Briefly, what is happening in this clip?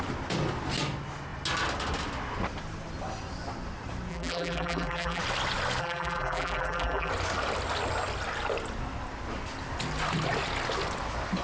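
Cooking-stall prep sounds: scattered knocks and clatter of metal pans and utensils, with stretches of rustling from plastic bags, over a steady low hum.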